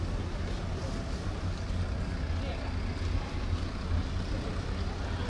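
Steady low rumble of an engine running, with people talking in the background.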